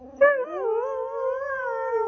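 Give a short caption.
Husky howling at a vacuum cleaner.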